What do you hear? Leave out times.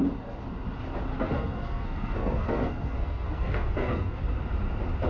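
Running noise inside a moving Resort Shirakami train carriage: a steady low rumble.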